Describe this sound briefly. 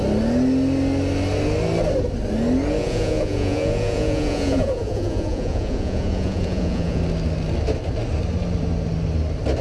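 Toyota GT86 drift car's engine, heard from inside the cabin, revving up and dropping back again and again as the car is driven through drifts. Its pitch rises and falls in long swells.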